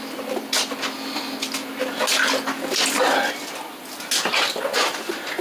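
Plastic-sheathed electrical cable being pulled through holes in wooden floor joists: irregular scraping, rubbing and knocking, with a man's strained breaths and grunts from the effort.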